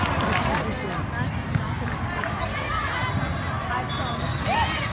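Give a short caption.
Indoor volleyball match: the ball is struck in rallies with sharp knocks now and then, over players' shouts and calls and the constant chatter of a crowded hall with many courts in play.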